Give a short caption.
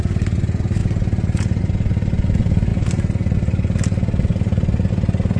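A small engine running steadily at an even speed, with a few faint clicks over it.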